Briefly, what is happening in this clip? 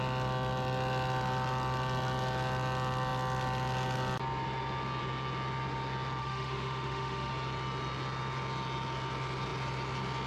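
Electric woodworking power tool's motor running steadily with a hum and whine.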